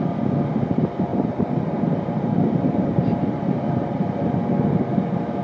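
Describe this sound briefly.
Container freight wagons rolling past.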